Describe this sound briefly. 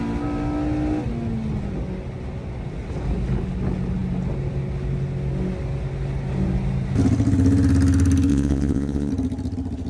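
Engines revving and running.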